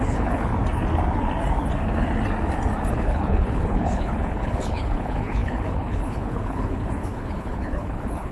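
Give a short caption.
City square ambience.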